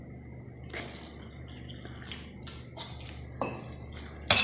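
Stainless-steel cup and whisk clinking against a steel pot several times while water is poured from the cup into a dry flour-and-semolina mix. Near the end comes the loudest clink, a sharp metal strike that leaves a short ringing tone.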